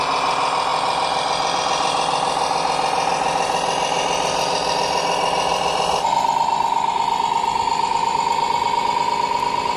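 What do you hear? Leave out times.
Radio-controlled model trucks running: a steady engine-like drone with a high whine that rises in pitch a couple of times.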